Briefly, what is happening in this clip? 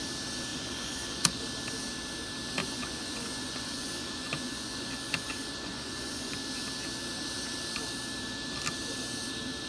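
Screwdriver working the terminal screws of a small micro switch: scattered light metallic clicks and ticks.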